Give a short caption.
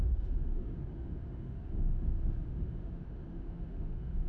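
Toronto streetcar running along its tracks, heard from inside the car: a steady low rumble of motors and wheels on the rails, with a few louder bumps.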